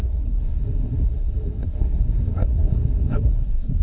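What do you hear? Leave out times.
Wind rumbling on the microphone.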